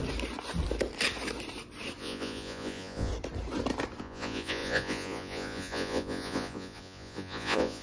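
Cardboard box and packaging being handled, with rustling and a few sharp knocks; the loudest knock comes near the end.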